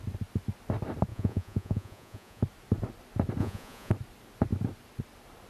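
Irregular dull thumps and knocks, several a second, from handling while a baitcasting reel is cranked on a bent fishing rod.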